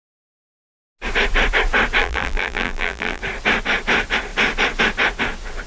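A small dog panting quickly and rhythmically, about six or seven puffs a second, starting after a second and a half of silence.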